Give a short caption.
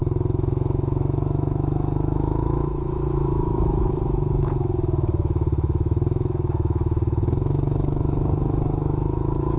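Small dirt bike's engine running while it is ridden, its pitch rising and falling a little with the throttle.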